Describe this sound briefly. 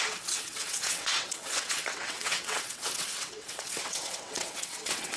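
Plastic bubble wrap and packing tape crinkling and tearing as a wrapped bundle is opened by hand. It comes in irregular crackly bursts.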